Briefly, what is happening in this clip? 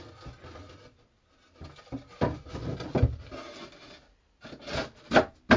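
Irregular sharp knocks and clatter in a small room, in clusters.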